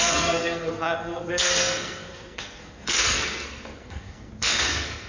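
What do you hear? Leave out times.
Loaded barbell set down on the gym floor between high-pull reps.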